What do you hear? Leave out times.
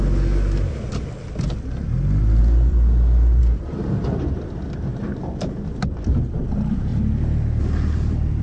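Pontoon boat's outboard motor running under way, its pitch shifting several times with the throttle, with sharp cracks and knocks of thin ice breaking against the aluminium pontoons.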